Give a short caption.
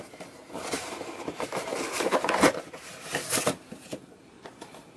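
Plastic and paper packaging handled and crinkled while unwrapping.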